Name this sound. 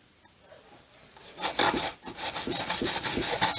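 toothbrush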